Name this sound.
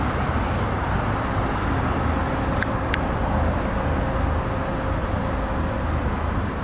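car engine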